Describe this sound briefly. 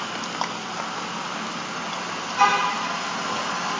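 Wooden stir stick mixing dental alginate and water in a plastic mixing cup.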